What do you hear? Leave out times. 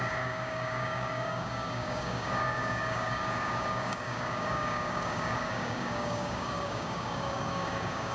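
Electric tram running along the street, heard from inside the passenger car: steady rolling and running noise.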